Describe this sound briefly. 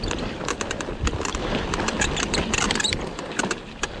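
Cannondale Scalpel mountain bike with a Lefty fork rattling and clicking constantly as it is ridden fast down a rough bike park trail, with uneven gusts of wind rumbling on the microphone.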